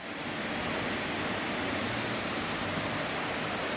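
A steady, even hiss of background noise that swells slightly in the first half second and then holds.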